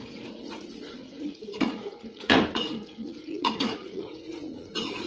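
A metal spatula stirring thick cauliflower-and-peas curry in a steel pot, scraping the pot steadily and clinking against its sides several times.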